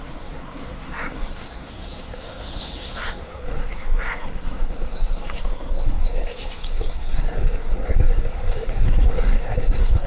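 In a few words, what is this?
bird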